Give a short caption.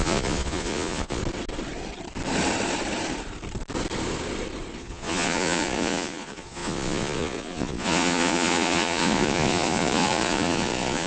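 Skis scraping over hard, icy snow on a fast descent, mixed with wind buffeting the microphone.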